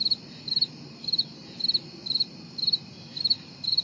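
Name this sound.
cricket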